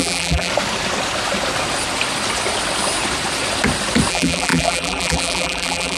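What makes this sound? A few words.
chisel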